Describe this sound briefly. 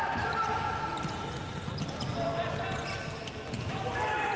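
Live indoor handball play: sneakers squeaking on the wooden court, the ball bouncing, and players calling out.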